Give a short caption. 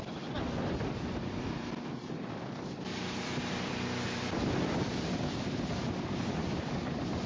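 Small motorboat running at speed: a steady engine drone under heavy wind buffeting on the microphone and rushing water.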